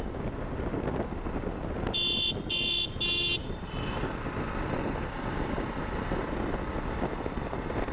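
Motorcycle ridden at road speed, with its engine running under heavy wind rush on the microphone. About two seconds in, a horn toots three times in quick succession.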